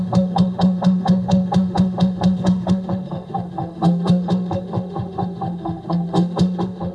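Narrowboat diesel engine chugging steadily under way, an even beat of about five strokes a second, fading out near the end.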